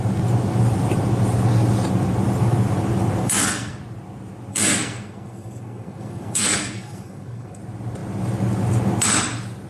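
A hammer strikes a handled chisel set on an iron bar on the anvil five times, spaced a second or more apart, each blow a sharp metallic clang. The chisel is scoring a line down the middle of the bar to split it. A steady low hum runs underneath.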